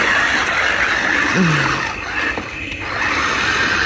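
Hot Wheels Rhinomite RC monster truck's electric drive motor and gears whirring steadily as it drives through mud and puddles.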